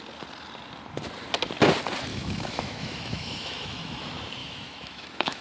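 Ice skate blades hissing and scraping over outdoor pond ice, with a few sharp clicks, and wind on the microphone.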